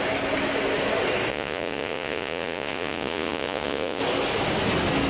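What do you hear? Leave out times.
Airport terminal ambience: indistinct voices over a steady background hum.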